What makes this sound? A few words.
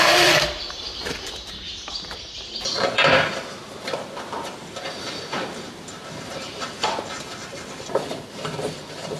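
electric drill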